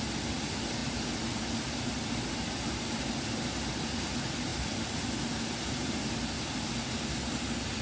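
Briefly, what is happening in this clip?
Waterfall plunging into a pool: a steady rush of falling water.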